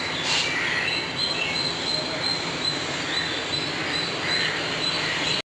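Outdoor yard ambience: a steady hiss under a high insect chirp pulsing a few times a second, with a few faint bird calls. The sound cuts out for an instant near the end.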